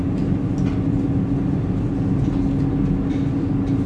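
Steady low hum of room noise with a constant tone, with a few faint clicks.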